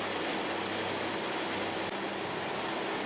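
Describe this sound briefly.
Steady mechanical hum and hiss of fish-processing machinery, a whole-fish grader and its conveyor running.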